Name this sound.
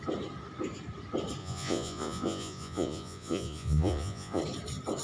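rubbing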